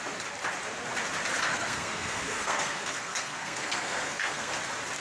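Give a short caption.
Heavy rain mixed with hail beating on wet ground: a dense steady hiss broken by many sharp individual hits.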